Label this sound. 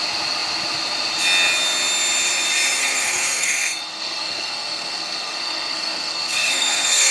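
jointer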